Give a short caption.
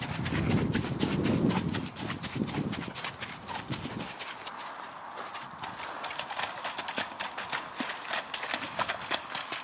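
Hoofbeats of a horse cantering under a rider on a soft, muddy sand arena.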